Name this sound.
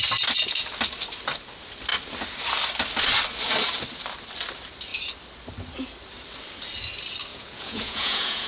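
air pistol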